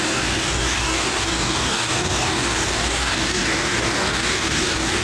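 Steady hissing background noise with a faint low hum underneath.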